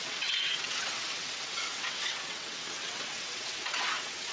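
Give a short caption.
Large batch of egg fried rice frying in an oversized wok, a steady sizzling hiss as it is turned with a flat metal spatula. The spatula scrapes and clinks against the wok now and then.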